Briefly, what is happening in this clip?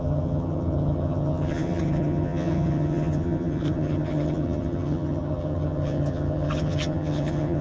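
Mercedes-Benz Citaro city bus idling at a stop: a steady engine rumble with a whine that slowly rises and falls in pitch.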